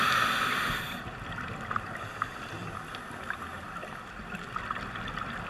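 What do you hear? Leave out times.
Scuba regulator exhalations heard underwater.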